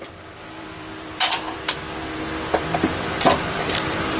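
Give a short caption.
Cordless Makita impact hammering out the bolts that hold a broken blade spindle to a mower deck.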